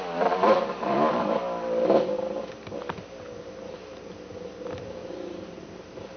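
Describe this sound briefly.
Yamaha YZ250 two-stroke dirt bike engine revving up and down, its pitch climbing and dropping as the throttle is worked.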